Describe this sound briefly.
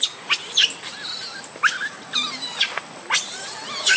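Baby monkey crying.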